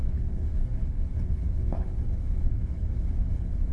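Steady low hum of recording background noise, with one brief short sound about two seconds in.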